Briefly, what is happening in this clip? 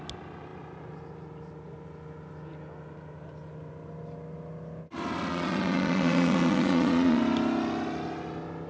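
Giant-scale RC Hawker Tempest's Moki 250 cc radial engine in flight, making four fly-by passes.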